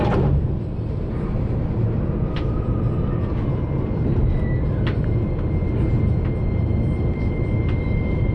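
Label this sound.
train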